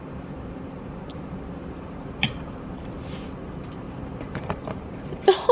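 A metal spoon clinks once against a ceramic bowl while eating, with a few fainter ticks, over a steady room hum. Near the end come a couple of short pitched vocal sounds.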